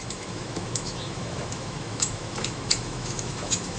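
A handful of light, scattered clicks and small scrapes from the metal parts of a Kodak Retina IIIc as a shroud is slid over its compressed spring-loaded buttons and the front section is handled.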